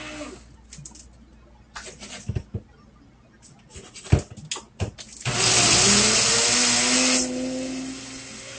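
A few clicks and knocks, then an electric mixer grinder runs in one short burst of about two seconds, grinding soaked rice into flour, its motor pitch rising as it spins up.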